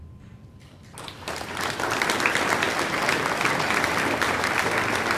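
A hush, then an audience breaks into applause about half a second in, quickly building to steady clapping.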